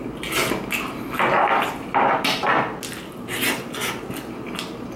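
A spoon scraping and tapping against a wooden serving board as rice and chicken are scooped up, in a string of short, irregular scrapes.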